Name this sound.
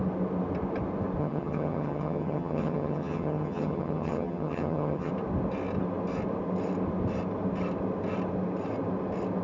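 ratchet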